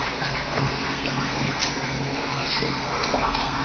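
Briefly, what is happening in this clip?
Tap water running steadily onto a fish and a wooden cutting board.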